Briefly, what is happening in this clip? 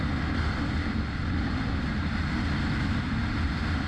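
Enduro dirt bike engine running steadily at speed, with heavy wind rumble on the camera microphone.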